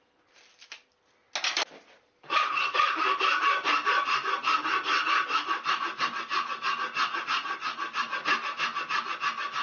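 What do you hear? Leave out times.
A blade shaving an ash hammer handle in separate scraping strokes, peeling off curled shavings.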